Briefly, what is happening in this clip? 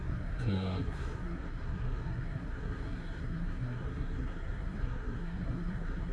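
Steady low background rumble.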